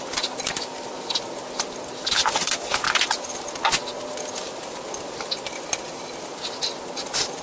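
Small metal clicks and taps of a hex key working the screws that hold a gear rack to a surface grinder table, with a quick cluster of them a little under two and a half seconds in.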